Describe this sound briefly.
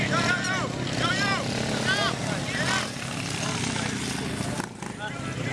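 A mini bike's small engine running steadily as it rides by, with people shouting and talking over it.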